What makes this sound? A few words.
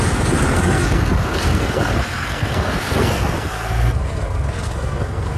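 jeep engine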